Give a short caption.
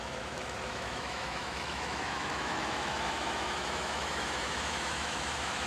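Heavy rain hissing steadily over a diesel freight locomotive, a CP ES44AC, idling and starting to pull its train.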